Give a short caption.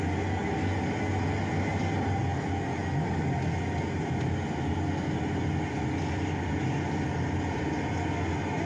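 A heavy engine running steadily, a constant deep drone with no change in pace.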